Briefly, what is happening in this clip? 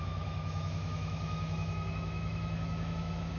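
Renfe Class 334 diesel-electric locomotive pulling a Talgo train away from a station: a heavy low engine rumble with a whine that climbs slowly and steadily in pitch as the train gathers speed.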